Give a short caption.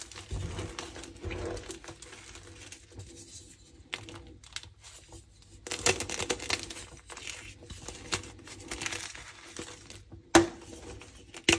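Blocks of gym chalk crushed and crumbled by hand: irregular crunching and crackling as the soft chalk breaks and fragments fall onto the heap.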